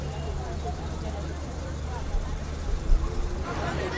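Roadside street ambience: a steady low rumble of road traffic with voices chattering in the background, and a louder low bump just after three seconds in.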